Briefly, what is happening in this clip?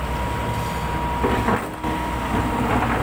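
Heavy diesel engine running steadily, with a constant high whine and a few knocks.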